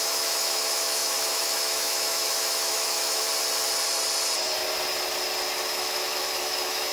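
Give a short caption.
Gravity-feed spray gun spraying white car paint: a steady hiss of compressed air.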